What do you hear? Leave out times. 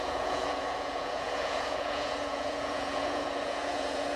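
Freight train's diesel locomotives approaching.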